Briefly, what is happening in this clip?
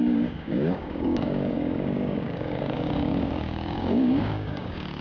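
Off-road dirt bike engine revving up and down over and over while riding a rough forest trail, with sudden jumps in sound a few times.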